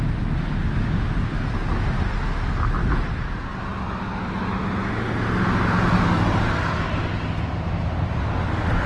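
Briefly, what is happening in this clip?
Diesel tractor-trailers driving past on a highway.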